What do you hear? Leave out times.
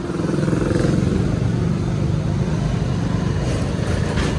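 Suzuki scooter riding in slow road traffic.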